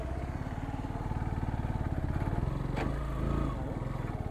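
Yamaha motorcycle engine running as the bike rides along, getting louder about a second in as it accelerates, with a single sharp click about three seconds in.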